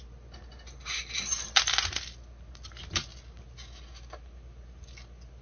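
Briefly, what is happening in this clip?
A cat pawing through the bars of a wire pet cage.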